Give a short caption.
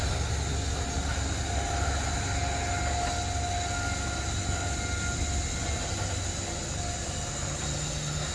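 Steady low mechanical rumble as a rusty 1958 Ford pickup is pulled slowly up onto a car-hauler trailer.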